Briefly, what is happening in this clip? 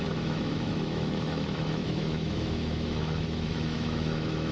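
Cessna 172's piston engine and propeller running at take-off power, heard from inside the cabin as a loud, steady drone during the take-off roll.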